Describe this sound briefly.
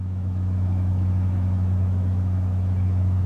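Leonardo AW139 twin-turboshaft helicopter running on the ground with its main rotor turning.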